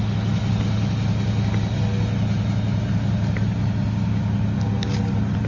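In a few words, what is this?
engine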